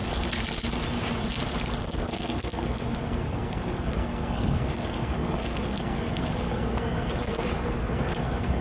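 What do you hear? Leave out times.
Crisp crust of a deep-fried potato-and-dough fritter crackling as gloved fingers tear it open.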